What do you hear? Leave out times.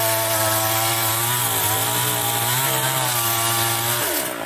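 Chinese-made two-stroke chainsaw running at high revs while cutting old mahogany wood, its engine note dipping briefly several times.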